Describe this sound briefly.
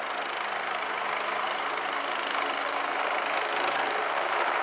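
Helicopter flying low overhead.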